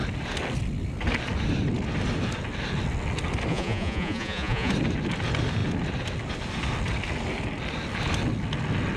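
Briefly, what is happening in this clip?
Wind rushing over an action camera's microphone as a mountain bike rolls fast down a dirt trail, with the knobby tyres on loose dirt and many small clicks and rattles from the bike over bumps.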